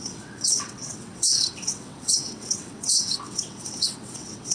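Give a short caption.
A small handheld tool worked against hair and skin at the neck, making about a dozen short, crisp scratchy bursts at uneven intervals.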